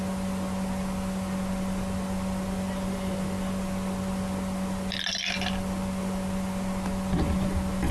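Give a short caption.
Steady electrical hum.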